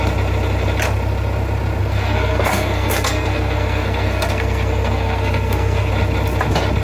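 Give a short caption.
Engine driving a vertical hydraulic log splitter runs steadily throughout, with a higher hydraulic whine that comes and goes in three stretches as the ram works. Sharp knocks and cracks sound now and then as logs split and the pieces are handled.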